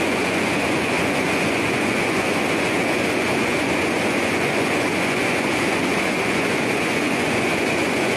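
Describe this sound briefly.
Water rushing and splashing steadily in a water treatment plant's filter beds and channels, a loud continuous noise that stays even throughout.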